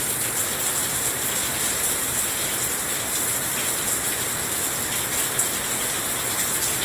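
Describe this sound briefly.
Heavy rain falling steadily: a dense, even hiss with faint scattered ticks of drops striking surfaces.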